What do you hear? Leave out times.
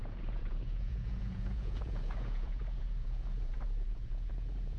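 A sportfishing boat's engines run steadily under heavy wind buffeting on the microphone, with water churning at the stern.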